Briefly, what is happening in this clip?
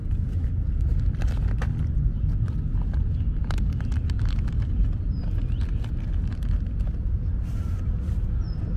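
Steady low outdoor rumble.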